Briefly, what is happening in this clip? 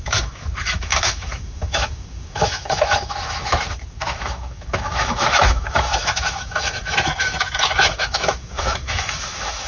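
Clicks, knocks and scraping of a rifle being handled in a soft gun case. After a cut, a steady high insect buzz.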